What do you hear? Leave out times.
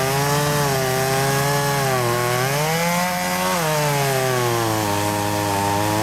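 Two-stroke chainsaw cutting into a tree trunk, its engine pitch repeatedly dropping as it bogs in the cut and rising again as it revs free.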